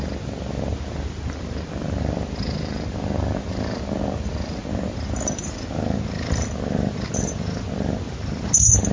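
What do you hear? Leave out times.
F3 Savannah kitten purring, a faint, steady, pulsing purr.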